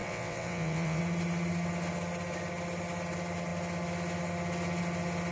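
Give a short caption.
Hydraulic press pump running with a steady, pitched hum while the ram pushes a sizing punch through a new bronze bushing in a connecting rod's small end.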